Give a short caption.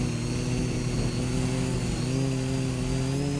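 Spidex v3 FPV quadcopter's motors and propellers whining steadily in flight, the pitch drifting gently up and down with the throttle.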